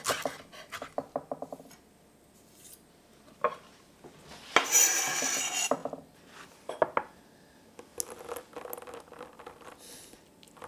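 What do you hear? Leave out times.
Chef's knife chopping fresh coriander on a small wooden board in quick strokes. Later a lime half twisted and ground on a ceramic hand citrus juicer, a long run of rapid rubbing, squeaking strokes.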